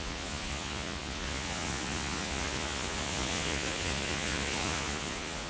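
Steady rushing roar of the Vinnufossen waterfall, heard through the trees, growing a little louder about a second or two in.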